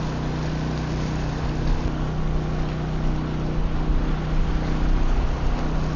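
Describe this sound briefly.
Small Honda 2000 portable generator running at a steady drone, powering the floodlights, with wind rumbling on the microphone.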